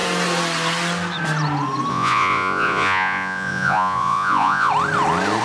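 Police car engine revving hard with tyres squealing as the car slides, and a siren wailing rapidly up and down over it in the later part. The sound cuts off suddenly shortly before the end.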